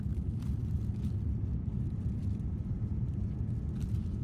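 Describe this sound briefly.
Steady low roar of a Boeing 787-9's cabin in flight: engine and airflow noise.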